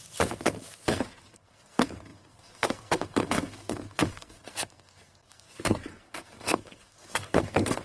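Fixed-blade knife slashing and stabbing a hanging sheet of corrugated cardboard: a rapid, irregular series of sharp strikes, some coming in quick runs of two or three.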